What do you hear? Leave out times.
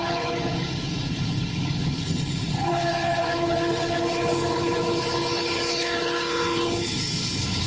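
Union Pacific diesel locomotives' multi-note air horns sounding in repeated blasts over the rumble and wheel clatter of fast freight trains passing.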